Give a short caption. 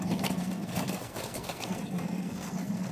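Shopping cart rolling over asphalt.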